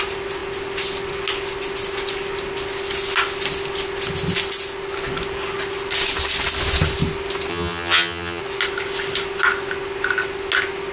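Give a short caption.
A baby handling small plastic toys: scattered clicks and taps.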